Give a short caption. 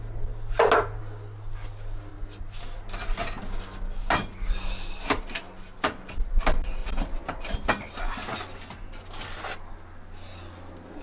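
Wooden bottom boards knocking and clattering as they are handled and lifted out of a wooden molding bench, with three heavier wooden knocks.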